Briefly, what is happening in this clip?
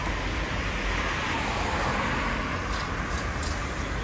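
Road traffic: cars and other vehicles driving past one after another, their engine rumble and tyre noise swelling and fading as each passes.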